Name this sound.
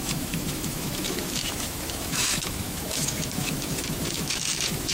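bamboo poles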